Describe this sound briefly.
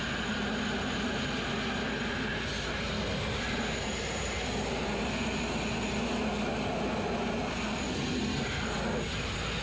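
Grit blasting: the steady, loud roar and hiss of compressed air and abrasive grit leaving a blast nozzle, stripping rust and paint.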